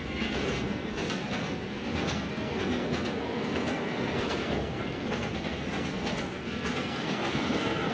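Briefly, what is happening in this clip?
Container freight train's wagons rolling past at speed: a steady loud rumble with wheels clattering over the rail joints, and faint wheel squeals at times.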